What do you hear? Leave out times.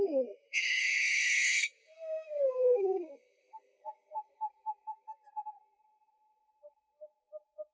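Owl calls.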